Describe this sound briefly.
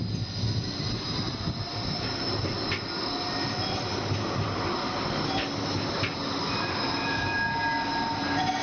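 Bombardier Flexity 2 light-rail trams rounding a tight curve, their wheels squealing in a steady high-pitched whine.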